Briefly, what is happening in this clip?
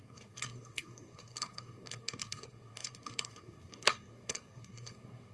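Raw rice grains crunching between the teeth while chewing.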